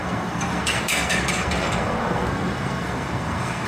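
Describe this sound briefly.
Steel nuts and washers clinking against each other in a hand as they are sorted, in a few short bursts of metallic clicks over a steady low hum.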